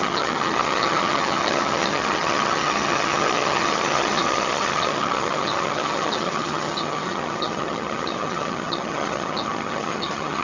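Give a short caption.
Steady running noise of a Mercedes-Benz 1626 coach on the move.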